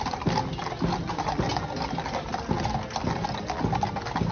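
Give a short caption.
Hooves of several Household Cavalry horses clip-clopping on the road as the mounted column rides past, many overlapping hoofbeats.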